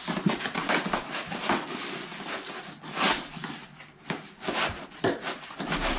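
Cardboard box and its packing being handled: rustling and scraping with scattered clicks and light knocks as the contents are lifted out. The sharpest click comes about five seconds in.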